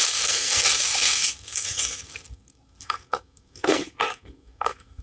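Close handling noise from fitting plastic water level indicators into an inverter battery's vent holes: loud crunching, rustling rubs for about two seconds, then several short, sharp plastic clicks and taps.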